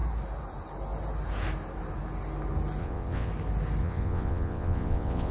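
Insects keeping up a steady, high-pitched chirring chorus, typical of crickets in summer.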